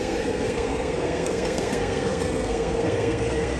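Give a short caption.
Radio-controlled model construction machinery running: a 1:14 hydraulic excavator and a model dump truck giving a steady electric whine.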